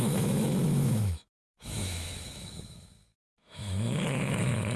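A sleeping dog snoring: two long, loud snores with a quieter breath between them.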